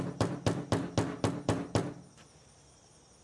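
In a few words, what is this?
hammer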